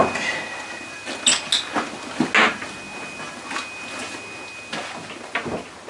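Scattered light clicks and knocks of objects being handled on an office desk, the sharpest about two and a half seconds in, over a faint steady high whine.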